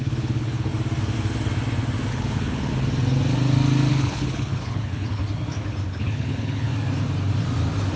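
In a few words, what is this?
motor vehicle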